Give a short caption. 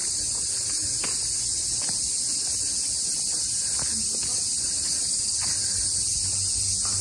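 Steady high-pitched insect chorus in summer greenery, with faint short chirps and ticks here and there.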